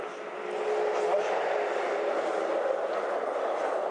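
A road vehicle passing on the street: a steady rush that swells about a second in and eases near the end.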